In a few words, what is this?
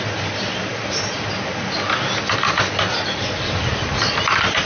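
computer keyboard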